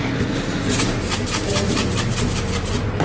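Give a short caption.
Salt being poured from a canister into a bowl of batter.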